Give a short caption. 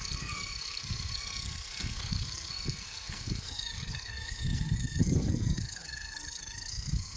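Electric motor and gearbox of a WPL RC Mercedes SK logging truck whining steadily, the pitch wavering as the throttle changes while it crawls over slush.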